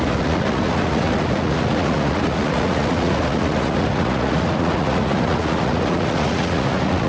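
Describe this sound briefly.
Steady, loud rush of whitewater rapids, the river pouring over and around boulders.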